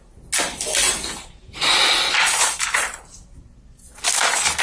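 A man sighing and blowing out his breath three times in a row, each breath lasting about half a second to a second.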